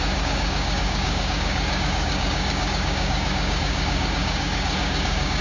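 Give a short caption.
Heavy diesel engine of a road-building machine running steadily under a low rumble.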